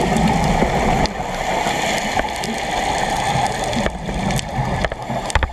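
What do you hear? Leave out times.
Underwater gurgling and bubbling picked up by a diver's camera in its housing, steady throughout.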